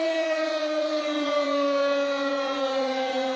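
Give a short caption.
Alarm siren wailing, its pitch falling slowly and steadily.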